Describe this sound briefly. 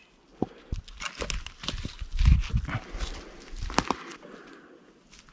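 Footsteps crunching over twigs and leaf litter on a forest floor.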